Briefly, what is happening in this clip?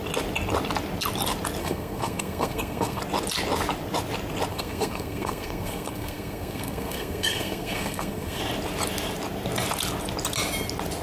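Close-up eating sounds of a bowl of noodles.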